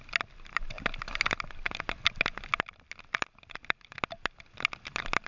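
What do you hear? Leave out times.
Underwater crackling: a dense, irregular patter of small clicks and crackles heard through an action camera's waterproof housing just below the surface. It starts suddenly at the cut to the underwater footage.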